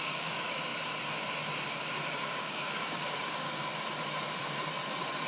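Steam locomotive hissing steadily: a loud, even hiss of escaping steam with a faint steady tone in it.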